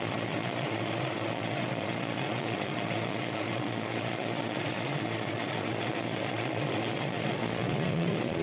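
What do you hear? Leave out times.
Metal lathe running with a steady mechanical hum and whir.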